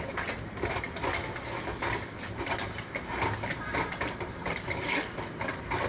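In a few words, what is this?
ladle and pan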